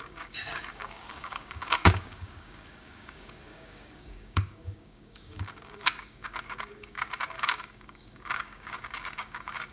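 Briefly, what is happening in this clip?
3x3 speed cube being turned very fast.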